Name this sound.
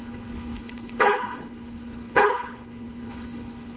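car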